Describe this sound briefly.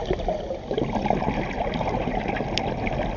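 Underwater bubbling and gurgling from scuba divers breathing out through their regulators, a dense crackle of bubbles heard through the camera's underwater housing.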